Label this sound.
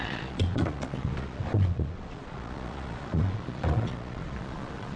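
boat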